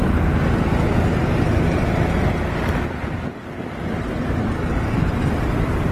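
Steady road, engine and wind noise inside an old Suzuki FX hatchback cruising on a highway, dipping briefly a little past halfway through.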